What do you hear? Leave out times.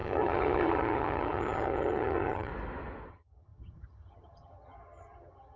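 Approaching train rumbling.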